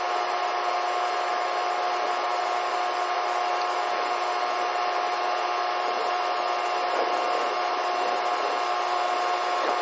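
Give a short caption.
Steady machinery hum with a constant mid-pitched tone and a few fainter fixed tones over a hiss, unchanging throughout.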